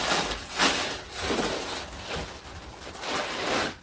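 Thin plastic packaging bag crinkling and rustling in a series of short bursts as it is unwrapped and pulled off a stack of caps.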